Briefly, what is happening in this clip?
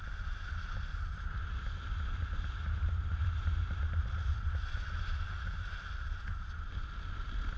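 Wind buffeting a helmet-pole action camera's microphone on a fast snowboard run.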